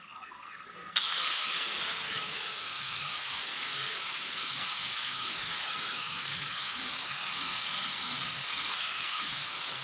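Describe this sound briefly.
Electric round-pad sander running while sanding a wooden cabinet door frame, a steady high whine with the pad scrubbing the wood.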